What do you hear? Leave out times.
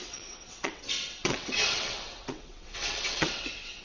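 Sharp plastic knocks and clicks as a scooter's front body panel is pushed and tapped into place by hand, about eight knocks spread irregularly, with rubbing and rustling of hands sliding over the plastic in between.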